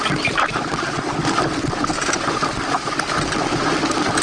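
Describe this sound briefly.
Steady rush of wind and water from a Santana 525 sailboat under way, its hull moving through the water and wind blowing across the microphone.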